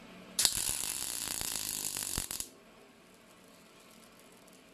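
MIG welder on CO2 shielding gas with 0.8 mm wire laying a single spot weld on thin steel sheet: the arc crackles and sizzles for about two seconds, starting just under half a second in and stopping with a sharp crack.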